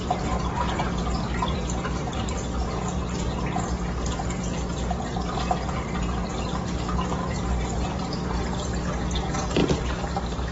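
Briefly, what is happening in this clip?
Aquarium air stone bubbling steadily, a soft trickling and dripping of water over a low steady hum.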